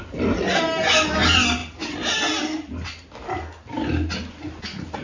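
A sow grunting repeatedly, in short calls about a second apart.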